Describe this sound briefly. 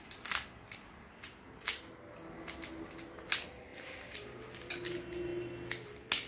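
A 3x3 mirror puzzle cube being twisted by hand.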